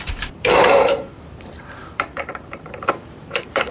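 Light metal clicks and taps from a hand tool working the upper blade guide bearing adjuster on a combination bandsaw, with a short scrape about a second in. The clicks come quickly and irregularly, the footage sped up to double speed.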